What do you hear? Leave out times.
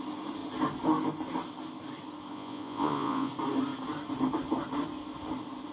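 AM radio broadcast received by a home-built receiver with a diode envelope detector and played through its loudspeaker: a voice-like programme under a steady hiss of noise.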